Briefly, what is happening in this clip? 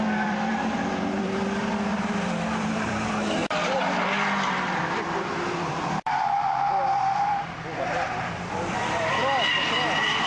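Cars lapping a racetrack at speed, engines running hard.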